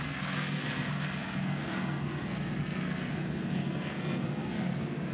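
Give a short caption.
Twin radial engines of a Douglas A-26 Invader at high power on its takeoff run and low pass, a steady deep propeller drone.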